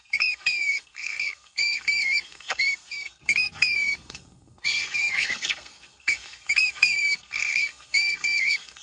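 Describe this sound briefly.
Bat squeaking.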